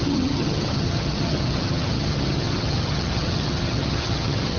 Soundscapes > Urban
051 DMBPARK FOUNTAIN PEOPLE MOTORCYCLE CONSTRUCTION-MACHINE
Sounds recorded between Jardim Botânico and Convento de São Francisco (Coimbra, Portugal, 2018). Recorded with Zoom H4n mk1, using either built-in mics, Røde shotgun (I forgot which model...) and different hydrophones built by Henrique Fernandes from Sonoscopia.
construction, fountain, machine, motorcyle, people